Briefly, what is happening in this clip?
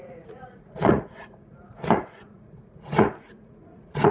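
A heavy 8-inch, quarter-inch-thick fixed-blade knife chopping red potatoes on a wooden cutting board.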